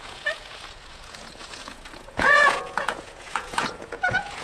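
Mountain bike landing a wheelie drop off a small stone ledge: a sudden thud about halfway through with a brief wavering squeal as the rear brake stops the bike quickly, then a few light clicks and knocks from the bike on the rocky trail.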